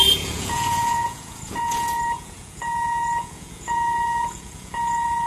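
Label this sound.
level crossing alarm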